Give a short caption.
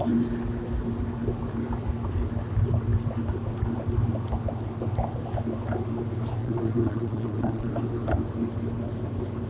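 A whiteboard being wiped clean with a duster: soft, repeated rubbing strokes on the board's surface.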